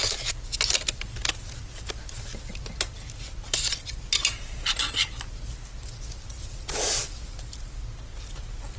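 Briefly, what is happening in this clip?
Scattered clicks, taps and short scrapes of metal and plastic as a laptop's optical drive is pried up with tweezers and slid out of its bay.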